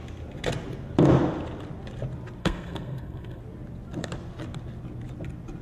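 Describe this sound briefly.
Griptape being cut and handled with a utility knife: scattered short scrapes and clicks of the blade and the gritty sheet.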